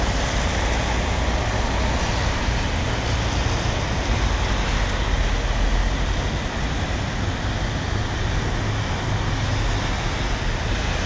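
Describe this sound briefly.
Road traffic on a wet, snowy road.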